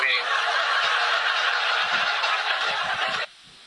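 A woman's loud, breathy laughter without clear voicing, coming through a phone's livestream audio. It cuts off suddenly about three and a half seconds in.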